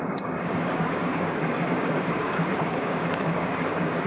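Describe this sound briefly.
Steady rushing ambient noise with a faint low hum underneath and no distinct calls.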